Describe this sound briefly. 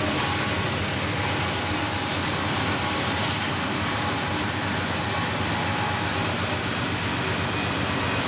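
Freight train of loaded rock hopper cars rolling past on the rails, a steady noise of steel wheels on track.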